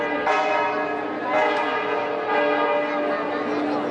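Church bells ringing, with a fresh stroke about once a second and several overlapping ringing tones.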